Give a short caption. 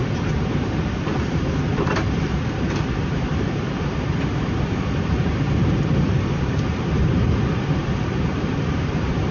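Steady low rumble in the cockpit of an Airbus A320 taxiing on idle engines.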